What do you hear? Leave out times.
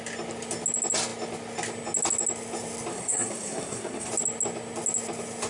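Electrosurgical scalpel (electrocautery) working on a dog's overgrown sublingual tissue: a steady electrical hum with irregular crackling clicks as the electrode cuts, and short high beeps now and then.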